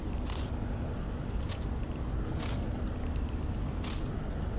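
Wind buffeting the camera's microphone, a steady loud rumble, with short hissy bursts about once a second.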